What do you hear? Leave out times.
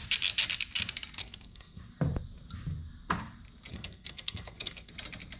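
Socket ratchet wrench clicking as a bolt is worked out of a small engine's side cover.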